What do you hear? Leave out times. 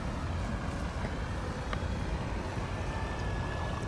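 Steady low rumble of wind on the microphone, broken by a few sharp clicks.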